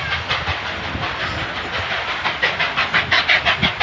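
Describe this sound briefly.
Steam locomotive 3801, a NSW 38 class Pacific, chuffing as it hauls its train away.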